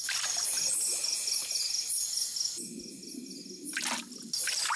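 Water trickling and dripping as an archerfish spits a jet of water up out of the surface, with a short sharp splash about four seconds in. Crickets chirp steadily in the background.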